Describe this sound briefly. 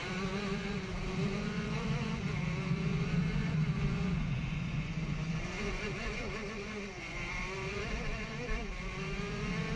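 Racing kart engine heard from on board at full lap pace, its pitch rising along the straights and dropping off into the corners several times.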